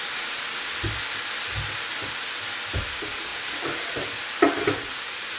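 Stir-fried vegetables sizzling softly in a wok with the heat turned down, with a few short soft knocks.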